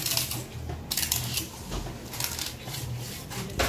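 Large fish knife slicing through a skipjack tuna loin and scraping on a wooden cutting board, in several short rasping strokes.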